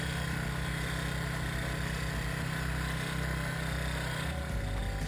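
Small motorcycle engine running steadily while riding, with a change in its sound near the end.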